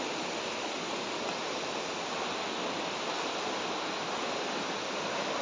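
Steady rushing noise of a tall waterfall, cutting off suddenly near the end.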